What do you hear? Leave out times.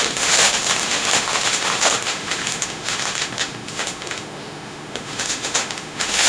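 Thin clear plastic bag crinkling as it is handled and opened.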